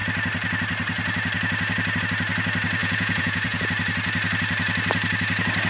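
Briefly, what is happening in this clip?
ATV (four-wheeler) engine running steadily at an even speed, with a fast, regular pulsing.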